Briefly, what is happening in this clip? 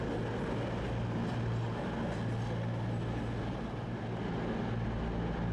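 CrossCountry Voyager diesel-electric multiple units running, their underfloor diesel engines humming steadily.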